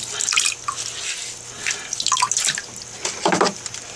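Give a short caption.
Wet hands and a wet sponge working the clay of a spinning stoneware cup on a potter's wheel: irregular wet squelches, drips and splashes over a faint steady hum.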